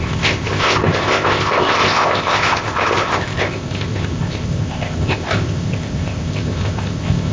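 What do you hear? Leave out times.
Chewing and crunching of fried chicken nuggets, in about five bouts of crunchy bites separated by quieter chewing.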